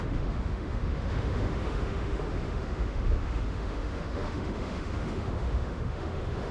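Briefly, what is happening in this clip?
Small sea waves washing onto the beach, with wind buffeting the microphone.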